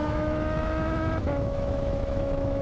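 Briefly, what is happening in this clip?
Honda CB650R's inline-four engine pulling steadily at highway speed. Its note rises slowly as the bike accelerates.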